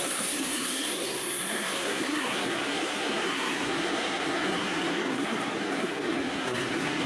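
Miniature railway train running along the track, heard from on board: a steady rumble of the wheels on the rails, with a high squeal that fades out about one and a half seconds in.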